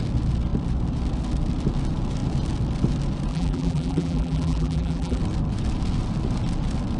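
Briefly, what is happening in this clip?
Steady in-cabin drive noise of a Nissan 370Z Nismo's V6 on a wet road: low tyre and road rumble with engine drone, and a light hiss of rain and spray.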